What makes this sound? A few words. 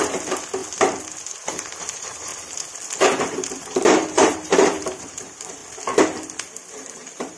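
frying food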